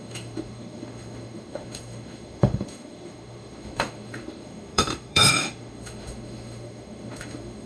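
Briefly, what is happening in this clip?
Dishes and cutlery clinking during a meal.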